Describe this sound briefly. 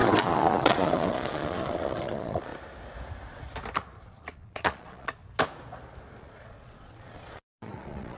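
Skateboard wheels rolling loudly over concrete and paving, with sharp clacks of the board hitting the ground scattered through.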